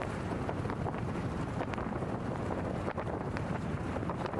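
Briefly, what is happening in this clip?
Strong wind buffeting the microphone steadily, with a few scattered knocks from an ice chisel striking the ice at the edge of a fishing hole.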